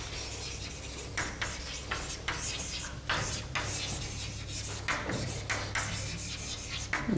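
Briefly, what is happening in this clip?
Chalk writing on a blackboard: faint, irregular taps and scratches of chalk strokes.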